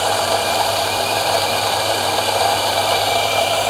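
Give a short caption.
Electric burr espresso grinder running on a timed dose, grinding coffee beans into a portafilter.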